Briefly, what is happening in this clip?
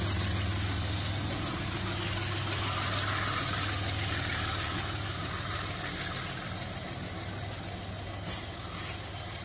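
Indian Railways WDG4G diesel-electric locomotive, with a GE Evolution-series 12-cylinder engine, hauling a loaded BCN covered-wagon freight train past. The steady engine rumble grows louder as the locomotive draws level.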